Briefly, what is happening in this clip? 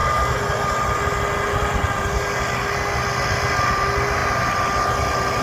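Diesel engine of heavy farm machinery (a tractor or rice combine harvester) running steadily under load.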